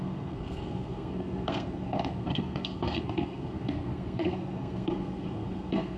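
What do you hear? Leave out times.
A metal fork tapping and scraping against a plastic food container as leftover fish and sauce are worked out onto a plate.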